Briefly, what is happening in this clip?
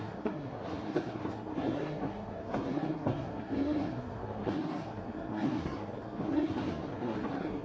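Railway turntable turning with a steam tank locomotive and a boxcar on its bridge.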